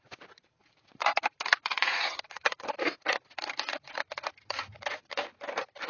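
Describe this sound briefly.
Hand ratchet clicking in quick runs as bolts are backed out of an engine's oil pan.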